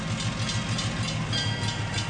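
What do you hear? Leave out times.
An old diesel locomotive sounds its air horn in a series of blasts for a grade crossing, the last one the longest, over the steady rumble of its diesel engine, which grows louder as the locomotive comes close. The uploader considers this horn bad sounding.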